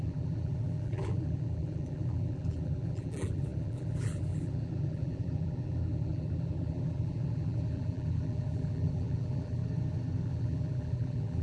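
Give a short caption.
Steady low machine hum.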